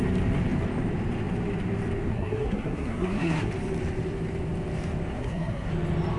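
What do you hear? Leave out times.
Irisbus Crossway bus heard from inside the passenger cabin while driving: the diesel engine runs steadily over road rumble, its pitch shifting as the bus changes speed.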